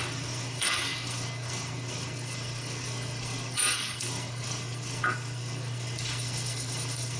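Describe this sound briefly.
A few separate hammer blows on red-hot 5160 steel on an anvil, forging the knife blade's taper, spread out with long gaps between them. A steady low hum from the coal forge's blower runs under them.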